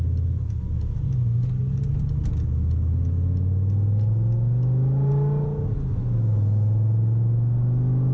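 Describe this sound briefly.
BMW M5 E60's V10 with a G-Power bi-supercharger kit, heard from inside the cabin.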